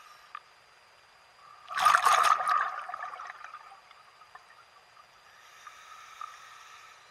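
Scuba diver breathing through a regulator underwater: a faint hissing inhale, then a loud rush of exhaled bubbles about two seconds in that trails off over a second or two, then another faint inhale near the end.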